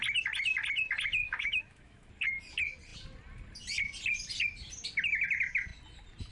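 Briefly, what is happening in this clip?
Trucukan (yellow-vented bulbul) calling in repeated bursts of rapid chattering notes with short pauses between them, the kind of call used to provoke other trucukan into singing.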